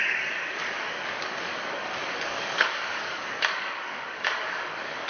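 Short referee's whistle blast at the very start over the steady background of an ice arena, then four sharp knocks a little under a second apart.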